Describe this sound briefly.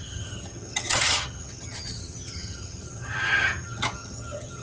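Small handling noises at an insect-mounting board: a click.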